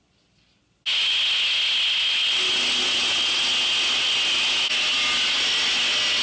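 Angle grinder with a thin cut-off wheel slicing through 16-gauge sheet steel, starting abruptly about half a second in and then running very loud and steady with a high, piercing whine.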